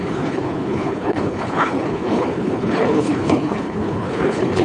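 Kitchen knife cutting broccoli florets on a plastic cutting board: a few sharp knocks of the blade meeting the board, over a steady background noise.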